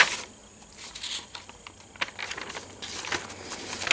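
Paper instruction sheets rustling and crinkling as they are handled and leafed through: a short loud rustle just after the start, then quieter scattered crinkles and a few light clicks.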